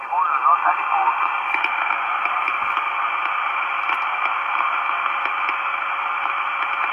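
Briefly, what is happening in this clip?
Marko CB-747 CB radio receiving on the 11-metre band: steady static hiss from its speaker, squeezed into a narrow radio-audio range.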